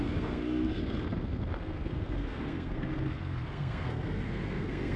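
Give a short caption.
Dirt bike engine running on a dirt track, its pitch rising and falling as the throttle is opened and closed.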